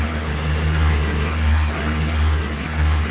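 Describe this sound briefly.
A stationary passenger train idling, its diesel engine giving a loud, steady hum.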